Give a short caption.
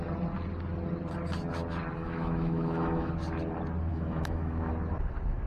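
Light propeller aeroplane passing overhead.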